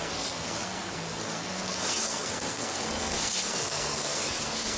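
Raw tuna steaks searing on a hot griddle pan: a steady sizzle that grows stronger about two seconds in.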